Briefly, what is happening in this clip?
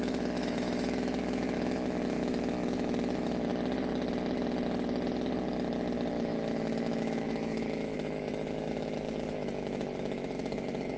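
Demon CS-2500 top-handle two-stroke chainsaw engine running steadily after a brief first burst, not cutting, while its carburetor's T and L screws are being adjusted.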